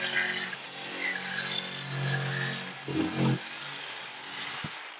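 Electric saws cutting plywood: a band saw, then a jigsaw, running steadily through the cuts and fading out near the end.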